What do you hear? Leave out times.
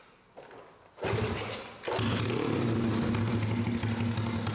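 Single-cylinder Daytona 140cc engine in an underbone motorcycle, breathing through a GL Racing aftermarket exhaust: a string of thumps as it is turned over.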